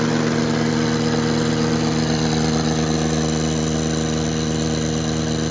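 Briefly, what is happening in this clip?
The Kubota G6200's three-cylinder diesel engine, fitted with an aftermarket turbocharger, running steadily.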